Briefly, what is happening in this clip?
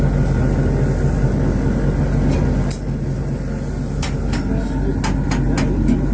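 A steady low hum and hiss from a flaming burger grill.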